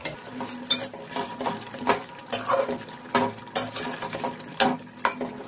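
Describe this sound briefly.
Metal ladle stirring chicken curry in an aluminium pot, clinking and scraping against the pot, over a steady hiss of the simmering curry.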